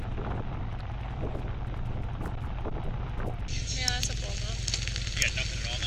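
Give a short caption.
Wind buffeting the microphone in the rain, a constant low rumble.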